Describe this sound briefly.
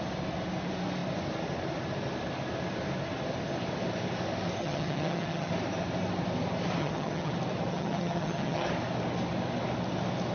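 Steady hum and rumble of shrimp-processing line machinery, the conveyor belts running.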